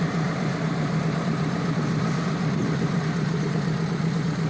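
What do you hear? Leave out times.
Suzuki Sierra (Samurai) engine running steadily at low revs as the 4x4 crawls down a steep dirt slope in low range on 4.16 reduction gears.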